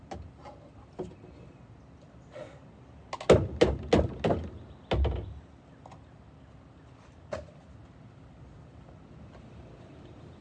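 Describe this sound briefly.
Plastic dirt cup and filter of a Bissell CleanView vacuum being knocked against the rim of a plastic garbage can to shake the dust out.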